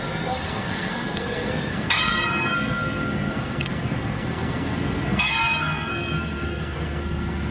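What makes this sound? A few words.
bell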